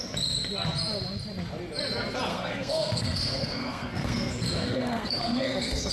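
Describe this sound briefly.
Basketball being dribbled on a hardwood gym floor, with scattered bounces, short high squeaks and indistinct voices echoing in a large gym.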